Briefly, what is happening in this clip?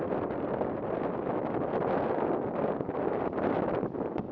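Wind rushing over the microphone of a moving motorcycle.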